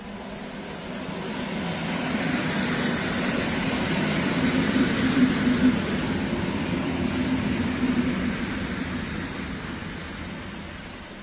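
EN57 electric multiple unit running along the platform past the microphone: a rumble of motors and wheels on rail that swells as it comes close, peaks about halfway through with a few sharp knocks, then eases off.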